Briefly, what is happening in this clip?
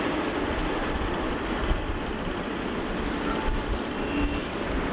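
Matador ME315 hydraulic excavator working as its bucket digs into a dirt bank: a steady diesel engine and machine noise.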